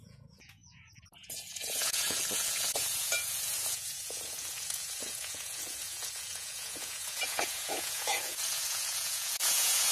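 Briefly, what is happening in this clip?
Sliced brinjal and green chillies sizzling as they fry in a metal pot, with a spoon clicking against the pot as it stirs.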